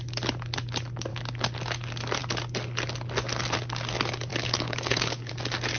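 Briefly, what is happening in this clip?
Plastic and foil candy bags crinkling and rustling as they are handled and opened.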